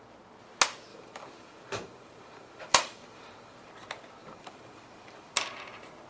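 Plastic spudger prying at the aluminium bottom cover of a 13-inch MacBook Pro, which is held tight by clips, giving about five sharp snapping clicks. The loudest comes about two and a half seconds in.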